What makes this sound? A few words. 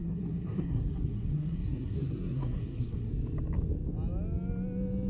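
motorcycle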